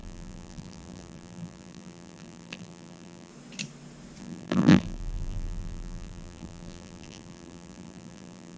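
Handling noise of a handheld radio's metal chassis and circuit board being turned over in the hands with a small screwdriver: a few light clicks and taps, and one louder knock about five seconds in.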